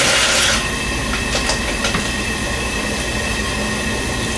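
Kitchen tap running briefly, an even rush for under a second, followed by a few faint clicks of handling.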